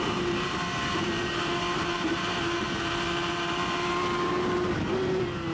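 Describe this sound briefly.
Superbike inline-four engine running hard on track, heard onboard under heavy wind rush.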